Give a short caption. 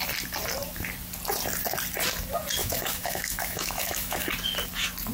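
Corgi mother licking and chewing at her newborn puppy, a quick, irregular run of faint wet smacking clicks as she cleans it just after birth.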